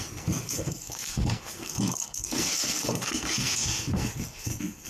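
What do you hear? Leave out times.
A house cat at play: scattered light taps and thumps of paws and a toy ball on a wooden floor and rug.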